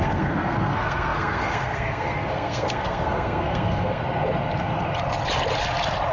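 Sea water lapping and splashing against shoreline rocks, with a steady low wind rumble on the microphone. Near the end come a few sharper splashes and clicks as a caught fish is lifted out of the water by hand.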